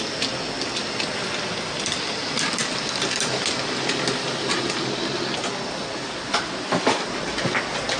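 HO scale model trams running on their track: a steady faint whir under irregular sharp clicks of the wheels over rail joints and points.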